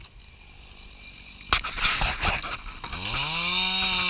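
Chainsaw starting up: a sudden clatter a little under two seconds in, then about a second later the engine revs up and holds a steady speed.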